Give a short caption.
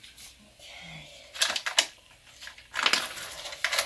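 Cold-process soap being handled on a soap cutter.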